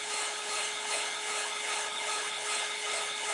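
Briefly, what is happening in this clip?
Handheld electric heat gun blowing steadily, a fan whine over a rushing hiss.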